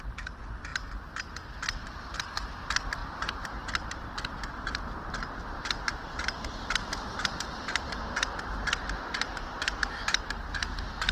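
Pogo stick hopping on tarmac: a steady run of sharp clicks, about two to three a second, one with each bounce, over a low steady rumble.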